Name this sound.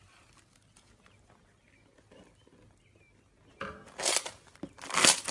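slime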